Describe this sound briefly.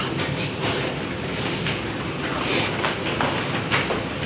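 Dry-erase markers squeaking and scratching on small handheld whiteboards, with scattered faint clicks and rustles from several students writing at once.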